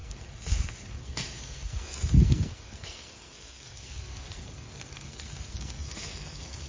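Charcoal grill hissing and sizzling under chicken wings in a rotisserie basket as they are brushed with marinade. A brief low rumble stands out about two seconds in.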